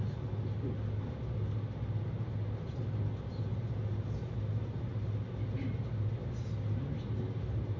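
Steady low room hum from machinery, with a few faint clicks.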